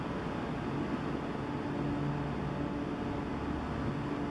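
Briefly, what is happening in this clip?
Steady mechanical hum and rumble with several humming tones that fade in and out, holding an even level throughout.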